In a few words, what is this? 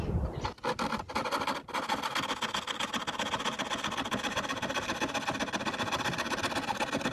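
coping saw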